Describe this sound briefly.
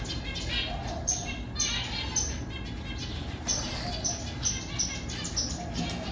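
Zebra finches chirping in an aviary.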